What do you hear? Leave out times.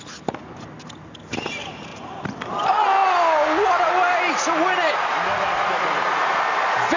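Tennis rally on a hard court: racket strikes on the ball and squeaking shoes.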